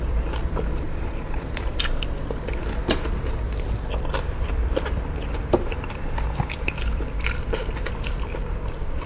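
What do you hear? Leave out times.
A person chewing and biting food close to the microphone, with many small wet mouth clicks and light crunches, as she eats rice with crunchy dried fish (tuyo). A steady low hum runs underneath.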